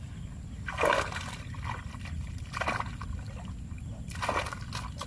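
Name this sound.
water splashing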